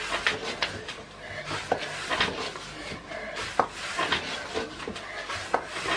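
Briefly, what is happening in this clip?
Kitchen handling sounds.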